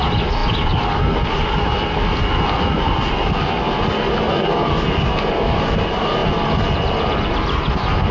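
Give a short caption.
Electric mountain bike's mid-drive motor whining steadily under assist, over low rumble from wind on the handlebar microphone and tyres on asphalt.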